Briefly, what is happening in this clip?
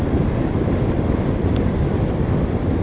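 Steady road and engine noise of a vehicle driving on a highway, a constant rumble with no breaks.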